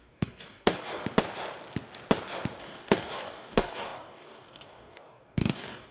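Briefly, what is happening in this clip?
Epic Fireworks "Mad Macaw" 33-shot consumer cake firing.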